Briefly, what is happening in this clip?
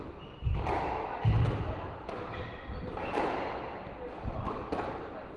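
A squash rally.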